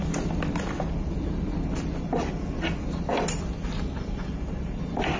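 Scattered eating sounds: a metal spoon and fork scraping and tapping as they gather fried rice and noodles off a paper sheet, with chewing between. The sounds are short and spaced out, and the loudest comes about three seconds in.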